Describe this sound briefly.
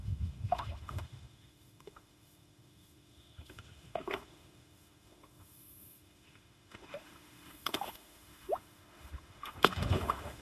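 Water sloshing and splashing in short, separate bursts.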